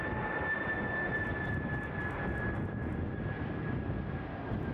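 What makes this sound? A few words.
jet engine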